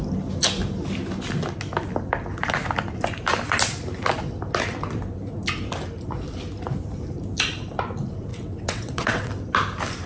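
A person chewing Kool-Aid-brined pickle slices close to the microphone: irregular crunching clicks and crackles, bunched in places, with short pauses between.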